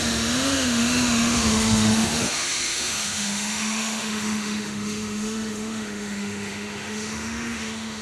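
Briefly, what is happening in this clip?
Pro stock diesel pulling tractor running flat out as it drags the sled, a loud, high steady engine note whose pitch wavers.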